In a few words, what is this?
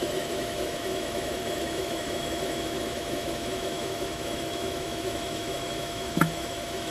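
water drops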